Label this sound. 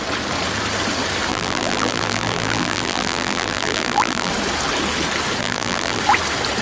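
water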